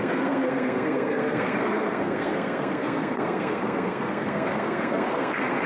Inside Leviathan (Anish Kapoors installation for Monumenta 2011)
Walking into the monster, people clapping and whistling to investigate (non)echoes.
Paris, France, 16 May 2011, ~18:00